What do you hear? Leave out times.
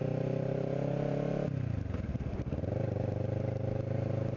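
Kawasaki Ninja 650R parallel-twin engine heard from the rider's seat while riding.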